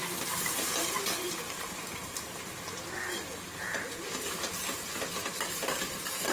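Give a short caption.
Chopped onions sizzling in hot oil in a pressure cooker, stirred with a metal spatula scraping the pan.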